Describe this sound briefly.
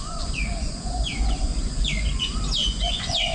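Garden birds calling: many short chirps and trills from several birds.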